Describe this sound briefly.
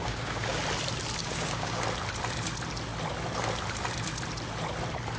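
Shallow river water trickling and splashing as a freshly netted catfish is handled in it, over a steady outdoor noise.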